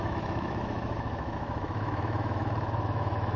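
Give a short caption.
ATV (quad bike) engine running as it is ridden, its pitch shifting several times with changes of speed, over a steady rushing noise.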